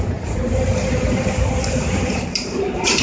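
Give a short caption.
Richpeace automatic template sewing machine stitching a cushion cover panel at speed.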